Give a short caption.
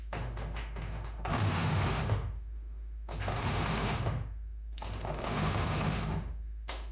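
Blackout roller blind worked by its bead chain.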